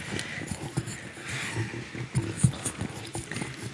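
Footsteps and scattered light knocks on a hard floor, irregular, over faint room noise.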